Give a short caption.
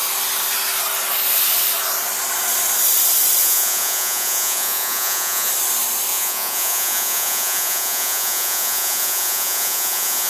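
Milling spindle with a small end mill cutting a clear plastic block, with a vacuum hose pulling away the chips: a steady whine over a rushing noise.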